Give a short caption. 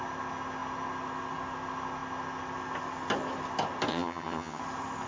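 A steady electrical hum, with a few metallic clicks and knocks from the soldering iron being set in its stand and the metal jointed arms of a helping-hands clamp being turned.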